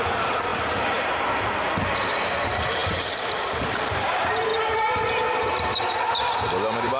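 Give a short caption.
A basketball is dribbled on a hardwood court, with repeated bounces echoing in a large sports hall and voices in the background.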